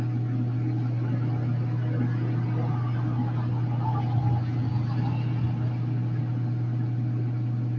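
Steady low machine hum, unchanged throughout, with faint soft handling noise of a silicone mold being turned over in the hands around the middle.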